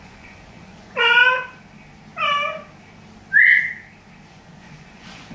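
Cat meowing twice, about a second apart, then a shorter, higher call that rises in pitch and is the loudest of the three. A faint low thud follows near the end.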